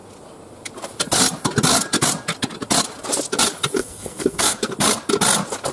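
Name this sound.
hand tools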